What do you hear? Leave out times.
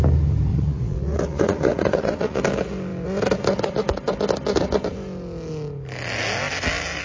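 Performance car engines revving and driving past, their pitch rising and falling.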